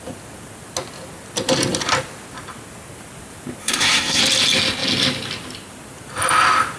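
Small die-cast Majorette Jeep Cherokee toy car handled and rolled on a wooden table: its little wheels and metal body rattle and click in three short runs, the longest and loudest in the middle, after a single click about a second in.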